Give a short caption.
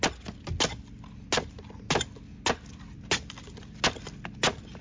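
Steel cleaver chopping the husk off a young green coconut on a wooden cutting board.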